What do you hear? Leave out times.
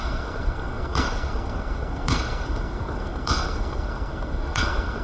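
Axe chopping wood, most likely the Wetterlings Forest Axe.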